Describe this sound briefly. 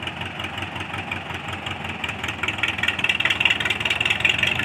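Diesel farm tractor engine running with a steady, rapid clatter as it pulls a trolley loaded with sugarcane.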